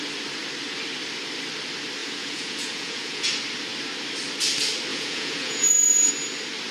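Steady roar of a glass studio's furnaces, glory holes and exhaust fans. Over it come three short noisy bursts in the second half, from the glassblower's steel tools working the glass on the pipe. The last burst is the loudest and carries a brief high ring.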